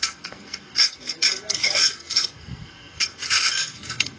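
Metal clinks and rattles in several short clusters from steel bolts and hand tools being handled on an engine's cylinder head and its upper cover plate.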